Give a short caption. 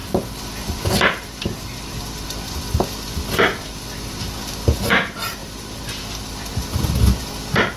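A chef's knife chopping a peeled potato on a plastic cutting mat.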